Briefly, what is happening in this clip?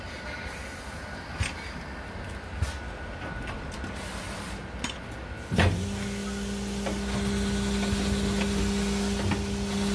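Packer mechanism of a rear-loading electric garbage truck: a low run of scattered clicks and creaks.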